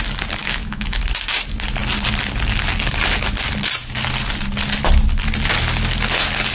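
Plastic shrink-wrap crinkling and tearing as it is cut and peeled off a pair of boxing hand wraps, with several sharp clicks and snaps along the way.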